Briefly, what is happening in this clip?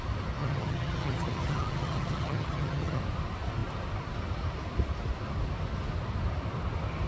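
Strong storm wind blowing on a balcony-mounted camera: a loud, continuous rumbling rush on the microphone that swells and eases slightly.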